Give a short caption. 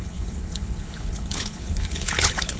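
Water sloshing and splashing around a small boat, with scattered short knocks and splashes and a steady low rumble underneath.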